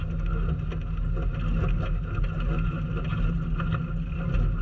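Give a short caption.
Off-road vehicle crawling slowly over a rocky trail: a steady low engine drone, with many short clicks and crunches of the tyres on loose stones.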